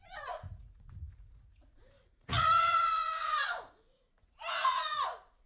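A performer's voice screaming in wordless cries: a short falling cry, then a loud held scream a little over a second long that slides down at its end, then another short falling cry.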